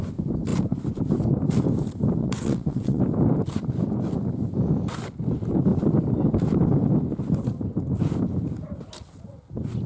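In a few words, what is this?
wind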